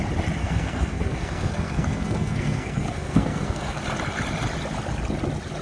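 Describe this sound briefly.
Wind buffeting the microphone over small waves lapping on a stony lakeshore, with irregular splashes of canoe paddles in the water.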